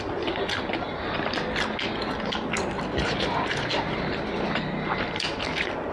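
Close-miked eating sounds: a person chewing a mouthful of food, with many small, scattered wet mouth clicks and smacks.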